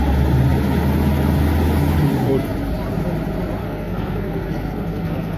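Engine and machinery of a truck-mounted borehole drilling rig running steadily. A deep drone drops away a little over one and a half seconds in. Voices shout briefly near the end.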